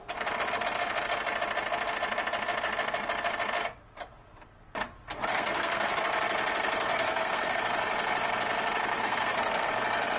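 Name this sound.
sewing machine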